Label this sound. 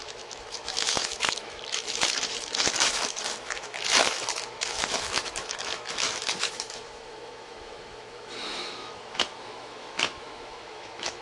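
foil wrapper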